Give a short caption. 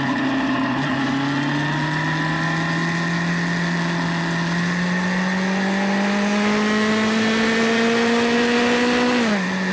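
A 2008 Yamaha FZ6's 600 cc inline-four pulling hard under throttle, with wind noise rushing past.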